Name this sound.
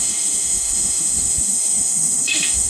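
cutlery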